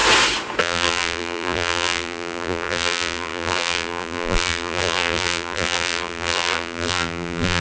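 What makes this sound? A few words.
dough mixing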